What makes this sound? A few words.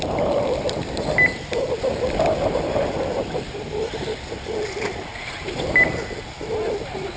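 RC car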